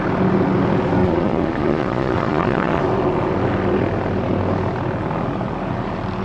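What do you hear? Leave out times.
Helicopter flying past, its rotor and engine making a steady loud drone with a low hum that slowly gets quieter as it moves away.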